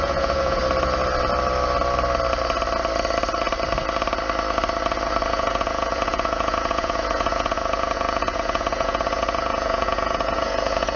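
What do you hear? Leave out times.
YD100 two-stroke motorized bicycle engine running while riding.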